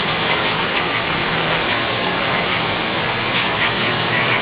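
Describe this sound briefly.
Ducks quacking in short repeated calls over a steady background hiss, in two bouts.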